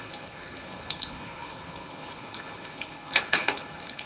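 Chicken jaali kebabs with their egg coating shallow-frying in hot oil in a pan: a steady sizzle with scattered small pops and crackles. A few louder clicks come about three and a half seconds in.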